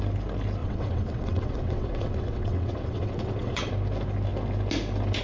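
Squid rings simmering in a stainless steel pot, a low steady bubbling under a faint hum. Three sharp clicks come in the last two seconds, the middle one the loudest.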